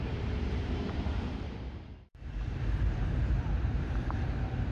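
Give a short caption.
Outdoor city ambience.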